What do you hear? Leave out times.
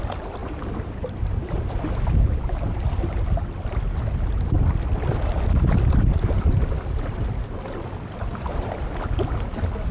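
Small boat under way on the water: a continuous wash of water along the hull.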